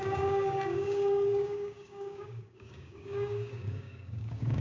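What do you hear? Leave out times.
A heavy high-backed wooden chair dragged across a stone floor, its legs scraping with a loud, steady screech in two long drags.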